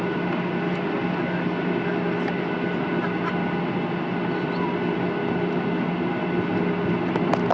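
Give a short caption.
Boeing 737 jet engines heard from inside the cabin over the wing while the aircraft moves on the ground.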